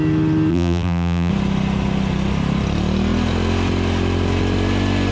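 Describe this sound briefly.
Portable fire pump engine running steadily under test while the pump is primed with water poured from a bucket.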